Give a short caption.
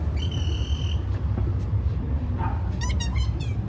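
Short, wavering high-pitched squeaks.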